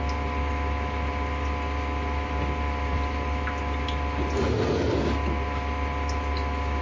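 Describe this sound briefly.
Jebao CP-40 cross-flow aquarium pump running in reef crest mode.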